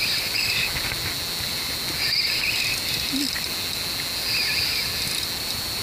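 Fishing reel buzzing in short spells, one every couple of seconds, as a hooked red drum is fought on a hard-bent rod, over a faint steady high whine.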